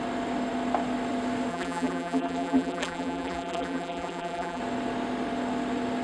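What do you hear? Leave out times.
Steady electrical hum with several higher overtones, over a faint hiss, with a few faint ticks.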